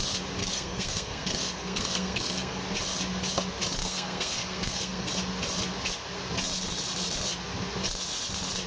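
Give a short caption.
Electric arc welding on the frame of a Toyota Hilux Vigo.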